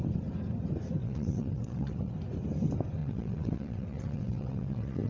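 Wind buffeting the microphone over water rushing and splashing along the hull of a boat under way, a steady low rumble.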